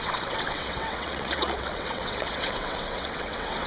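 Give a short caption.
Steady rush of a shallow river's flowing water, with low wind rumble on the microphone.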